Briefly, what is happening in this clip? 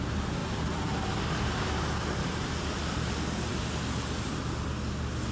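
Street traffic on a wet road.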